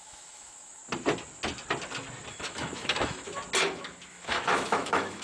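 Tools and gear being rummaged through and handled: a run of irregular knocks and clicks, with a louder knock about three and a half seconds in.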